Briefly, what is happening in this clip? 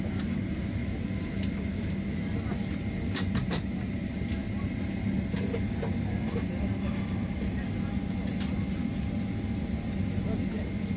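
Steady low hum of a Boeing 767's passenger cabin before takeoff, air and machinery droning without a break.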